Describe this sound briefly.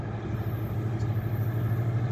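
Doubleheaded MP40PH diesel locomotives approaching and passing beneath, their engines working hard under load with a deep steady drone that grows steadily louder.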